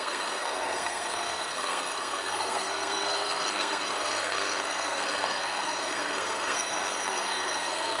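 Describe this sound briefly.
Handheld power saw dry-cutting a stone block: a loud, steady grinding screech with a high whine over it as the blade cuts through the stone.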